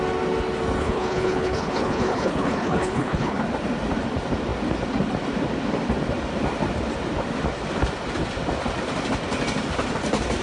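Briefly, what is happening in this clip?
Passenger train running at speed, heard from inside a coach: a steady rumble and rush with the clatter of wheels over the rails.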